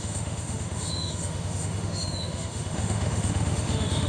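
Small engine of a DIY mini tractor running steadily, with its rapid firing pulses. A high, falling chirp repeats every second or so over it.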